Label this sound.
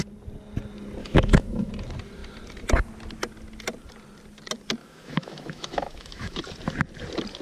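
trolling motor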